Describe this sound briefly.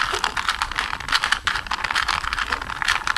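A 2x2x2 pocket cube's plastic layers being turned in quick succession, making a dense, irregular run of clicks. The turns are the cube-solving algorithm R' F R' B2 R F' R' B2 R2, run through to the last-layer solve.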